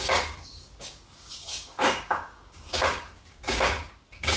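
Kitchen knife chopping red onion on a wooden chopping board: about six slow, unevenly spaced strokes, each a short knock of the blade through the onion onto the board.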